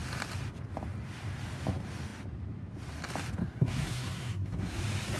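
Cardboard boot box being slid and turned around on a pebbly surface: irregular bursts of scraping and rubbing, with a few light knocks.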